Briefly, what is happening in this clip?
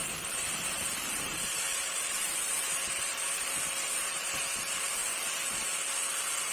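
Electric power tool with a sanding disc running at a steady speed while sanding a plastic weld.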